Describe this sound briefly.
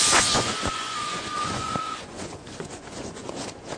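Cabin sound aboard a NABI 416.15 (40-SFW) transit bus with a Caterpillar C13 engine.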